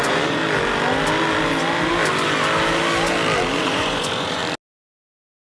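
A car engine revving, its pitch rising and dropping back several times, with faint ticks about once a second; it cuts off abruptly about four and a half seconds in, leaving silence.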